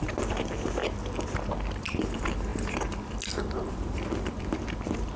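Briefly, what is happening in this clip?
Close-up chewing of fresh pineapple chunks, with sharp mouth clicks and smacks now and then.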